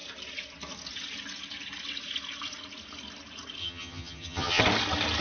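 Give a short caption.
Rice being washed by hand in a plastic basin of water in a stainless steel sink: water swishing and splashing as the grains are rubbed and stirred, with a tap running in stretches.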